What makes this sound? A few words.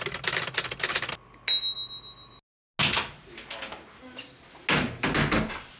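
typewriter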